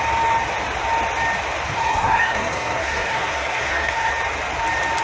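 A vehicle's reversing alarm beeping over and over, about one beep a second, over a steady hiss of background noise.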